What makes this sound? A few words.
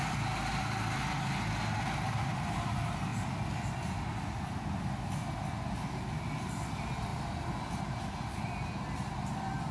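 go-kart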